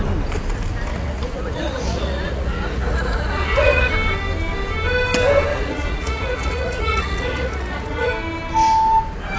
Plaza el Descanso, Valparaíso, Chile - evening ambience
evening ambience at Plaza el Descanso, Valparaíso. At night time, tourists, locals, buskers and jugglers come here to chill and play. The place has its name (descanso means rest, break, recreation) from funeral processions, which used to stop here and have a rest on their way up to the cemetery on the hill
(SD702, DPA4060)
25 November 2015, 21:05